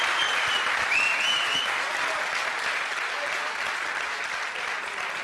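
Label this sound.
applause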